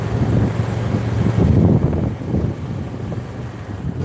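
Wind buffeting the microphone over a motorcycle's engine while riding, the engine easing off and the sound getting quieter about two seconds in.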